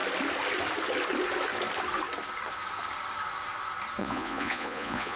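Toilet flushing: a rush of water that slowly eases off, with a steady high whine joining in about halfway through.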